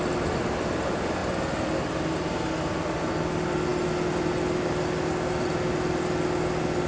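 Steady machinery drone with a constant low hum and a higher steady tone, which grows a little stronger about two and a half seconds in.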